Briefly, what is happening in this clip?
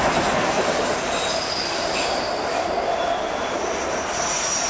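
CSX freight train of autorack cars rolling past at speed: a steady loud rumble and roar of wheels on rail, with many short high-pitched squeals from the wheels coming and going throughout.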